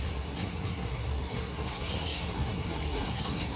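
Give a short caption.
Freight train wagons rolling past: a steady heavy rumble of wheels on the rails with repeated clicks over the rail joints.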